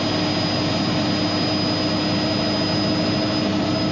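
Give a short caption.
Helicopter in flight heard from inside the cabin: a loud, steady drone of engine and rotor with a thin, steady high whine over it.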